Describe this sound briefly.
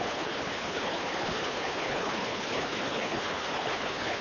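Rushing water of a rocky river cascade, a loud, steady hiss of white water.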